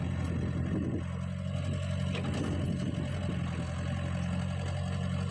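Caterpillar E70B excavator's diesel engine running steadily as the boom and bucket work. A single short knock sounds about two seconds in.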